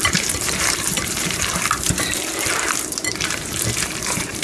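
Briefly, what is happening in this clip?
A hand squishing and kneading raw ground turkey mixed with egg and rice in a glass bowl: quiet, wet squelching with many small irregular clicks.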